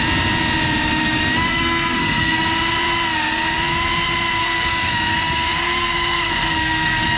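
Electric motors and propellers of a GePRC CineLog 35 cinewhoop FPV drone buzzing in flight, a steady high whine whose pitch dips and rises slightly as the throttle changes.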